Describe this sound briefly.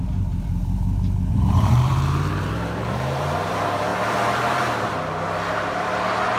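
Ram 1500's 5.7L Hemi V8 through an MRT stainless dual cat-back exhaust.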